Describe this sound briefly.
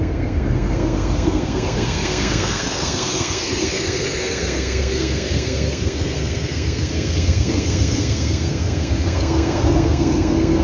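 Class 37 diesel locomotives' English Electric V12 engines working as the train moves past, a loud, steady drone with a low rumble that builds over time.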